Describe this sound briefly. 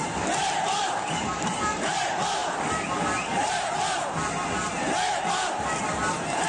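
Large stadium crowd of football fans shouting, many voices overlapping at a steady loud level.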